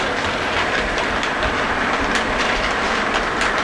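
Model train with a Santa Fe-painted diesel locomotive rolling past: a steady whir and rumble from the motor and wheels, with irregular clicks as the wheels cross the track joints.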